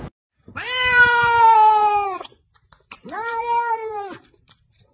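Domestic cat meowing twice: a long drawn-out meow of about two seconds that falls in pitch at its end, then after a short pause a shorter meow.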